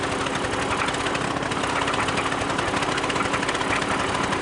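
Small gasoline engine driving a drum concrete mixer, running steadily with a fast, even pulse, while sand and gravel churn in the turning drum.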